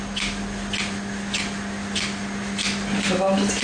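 Hairdressing scissors snipping through the ends of long hair: five crisp cuts about every half second as a straight line is trimmed across the back.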